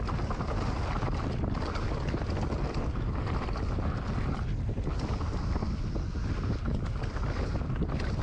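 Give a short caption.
Wind buffeting the microphone of a camera on a mountain bike riding fast down a dirt singletrack, mixed with the tyres rolling over dirt and stones and the bike's small rattles and knocks.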